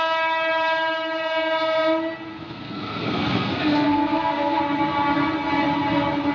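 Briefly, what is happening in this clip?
Indian Railways train horn sounding two long blasts.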